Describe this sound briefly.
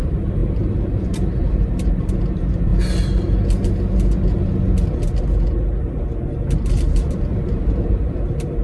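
Road noise inside a moving car's cabin: a steady low rumble of tyres and engine while driving, with a few faint clicks.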